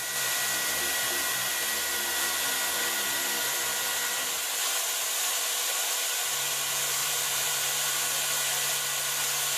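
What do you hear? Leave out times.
Home-built CNC router's spindle, a handheld router motor, running at high speed with a steady whine and hiss as the bit cuts grooves into a board.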